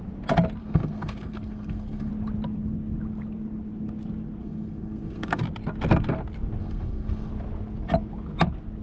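Wind and lake chop against a kayak, with a low steady hum under it. Hard knocks and clatters of gear being handled aboard, a fish measuring board among it: a couple about half a second in, a cluster past the middle, and two more near the end.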